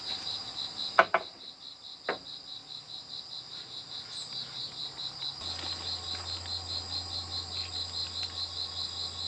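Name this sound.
cordless drill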